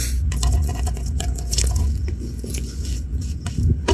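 Light crackling and rustling with small scattered clicks, then one sharp slap near the end as a raw cut of meat drops onto a wooden board.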